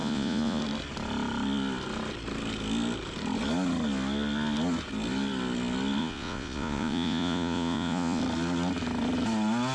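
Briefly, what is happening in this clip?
Husqvarna TC 150 dirt bike engine under way on a climbing trail, its revs rising and falling with the throttle.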